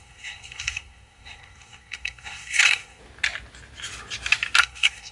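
Hard plastic toy parts of a 1993 Megazord Sabretooth Tiger being handled and fitted together by hand: scattered small clicks and taps, one sharper click about two and a half seconds in, and a quick run of small clicks near the end.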